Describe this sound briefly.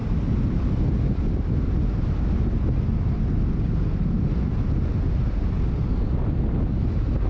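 Steady wind noise on a camera mounted on a Suzuki Baleno cruising along a straight highway, with low road and tyre rumble underneath.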